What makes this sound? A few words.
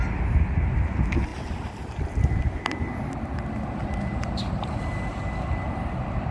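goose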